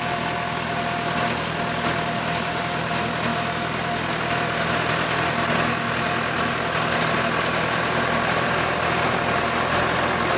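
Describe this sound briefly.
Tractor engine running steadily while working a rotary tiller, drawing closer and growing steadily louder.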